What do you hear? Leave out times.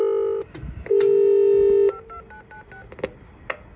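Station help-point intercom speaker playing telephone-line tones.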